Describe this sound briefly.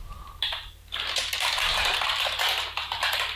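Computer keyboard being typed on: three quick runs of keystroke clicks separated by short pauses.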